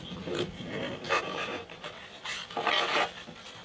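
2019 Topps Allen & Ginter baseball cards sliding and rubbing against each other as they are shuffled through by hand. There are a few short papery swishes, the loudest just before three seconds in.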